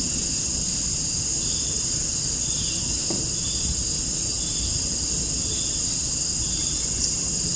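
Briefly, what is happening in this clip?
Steady chorus of crickets and other insects: a continuous high-pitched trill.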